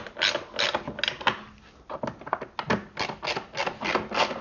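Screwdriver turning T25 Torx screws down into the plastic top cover of a Briggs and Stratton 163 cc engine: a quick run of clicking strokes, about four a second, with a short break about one and a half seconds in.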